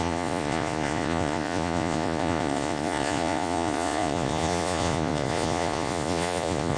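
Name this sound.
train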